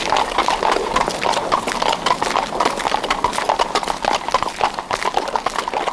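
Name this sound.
horse hooves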